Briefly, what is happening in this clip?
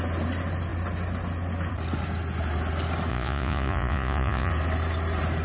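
Small crawler bulldozer's diesel engine running steadily under load as the machine pushes dirt, with a deep, continuous hum.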